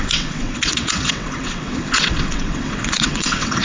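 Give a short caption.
Folded coloured origami paper handled and pressed by hand: irregular crinkling and crackling with a few sharper snaps of the creased paper.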